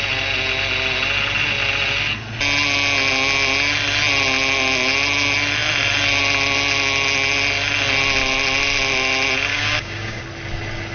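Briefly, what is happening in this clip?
Ford Mustang engine idling while the power steering pump whines with a wavering, pitched tone.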